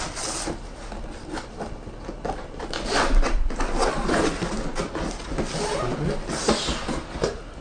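Cardboard scraping and rubbing as a white cardboard product box is slid up out of a snug brown outer box, with small knocks and rustles of handling. It is loudest about two and a half seconds in.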